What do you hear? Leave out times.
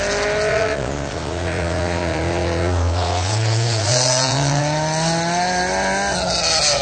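A procession of cars passing one after another, their engines overlapping and rising in pitch again and again as each car accelerates.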